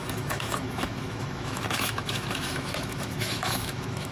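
Cardboard pin-and-card packaging being handled: light rustling with a few scattered clicks and taps as the boxes are slid and set down.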